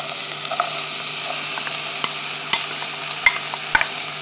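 Diced red pepper and courgette sizzling in olive oil in a saucepan as the courgette is scraped in from a dish with a wooden spoon, with a handful of sharp knocks from the spoon and dish, the loudest a little past halfway.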